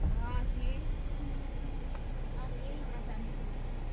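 Low, steady rumble of a minibus engine and tyres on a dirt road, heard from inside the cabin.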